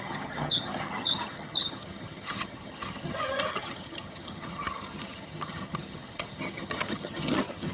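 Kitchen knife slicing raw chicken breast on a wooden cutting board, the blade striking the board in several sharp taps, the loudest near the end. A small bird chirps a quick run of short high notes about half a second in.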